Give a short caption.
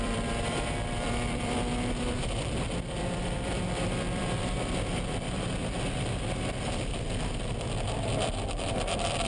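Mazda RX-7 FD's engine heard from inside the cabin during a hard track lap. Its pitch climbs through the gears and drops back at each upshift.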